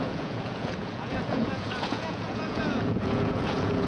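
Wind buffeting the microphone of a camera on a moving boat, over a steady rush of water along the hull.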